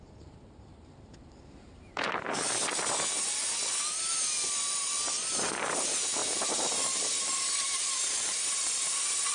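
Handheld angle grinder grinding the welded seams of a steel letter: it comes in suddenly about one and a half seconds in and runs steadily with a high whine, with a few brief louder bursts of the disc on the metal.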